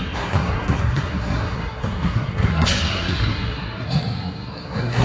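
Basketball dribbled on a hardwood gym floor, a run of repeated bounces, getting louder near the end.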